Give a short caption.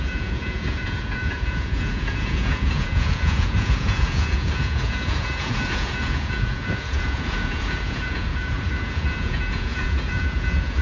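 Freight cars of a long BNSF manifest train rolling steadily past a grade crossing: a continuous low rumble with wheels clicking over the rail joints. Steady high-pitched ringing tones run over it.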